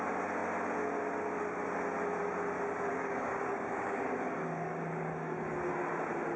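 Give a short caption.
Menarini 201/2 NU city bus engine running under way, heard from inside the passenger cabin over steady road noise. The engine note climbs and drops back several times as the bus accelerates and changes gear.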